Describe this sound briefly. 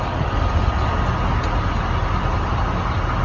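Chevrolet 2500 pickup's engine idling, a steady low rumble heard from inside the cab.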